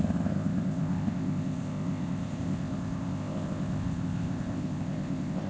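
Yamaha Grizzly 700 ATV's single-cylinder engine running steadily at a held throttle while its tyres spin in deep mud, the quad bogged in a mud hole.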